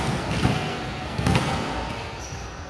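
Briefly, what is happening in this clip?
Balls bouncing and thudding on a hard hall floor in quick, irregular succession.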